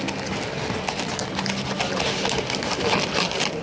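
A person chewing a mouthful of fried chicken sandwich topped with Cheetos, with faint wet mouth sounds and a few crisp crunches, two of them stronger in the second half.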